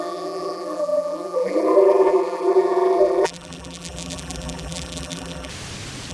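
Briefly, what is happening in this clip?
Several grey wolves howling together.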